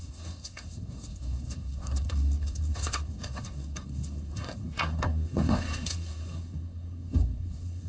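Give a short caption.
Scattered clicks and light metallic taps of a socket ratchet and the drain plug being worked loose from a Nissan Micra K12's oil sump, over a low steady hum.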